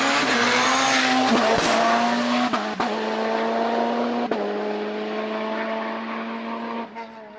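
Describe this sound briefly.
Two hillclimb race cars accelerating hard uphill one after the other. Each engine's pitch climbs and drops back at quick upshifts before fading away.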